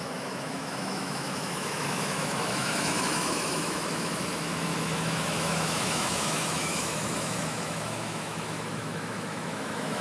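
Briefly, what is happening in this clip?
A line of vehicles (pickups, cars and a truck) driving past one after another: engine hum and tyre noise swelling and fading as each one goes by.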